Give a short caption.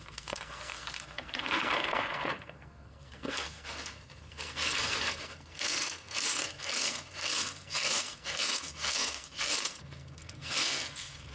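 Spring water running from a pipe into a jug.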